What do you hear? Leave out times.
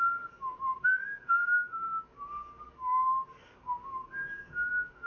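A man whistling a tune by mouth: one clear tone moving up and down in steps from note to note, in short phrases with brief breaks.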